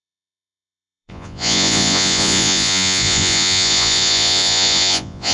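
Cordless drill driving a 1 1/2-inch hex-head self-drilling screw into galvanized sheet steel. The drill starts about a second in, runs steadily for about three and a half seconds, stops, then gives one short burst.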